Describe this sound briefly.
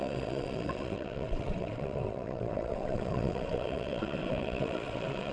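Muffled underwater bubbling and gurgling of scuba divers' exhaled air, heard through an underwater camera housing.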